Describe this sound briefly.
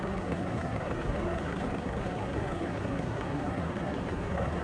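Truck engine running steadily at an even pitch, under a raised truck-mounted aerial work platform.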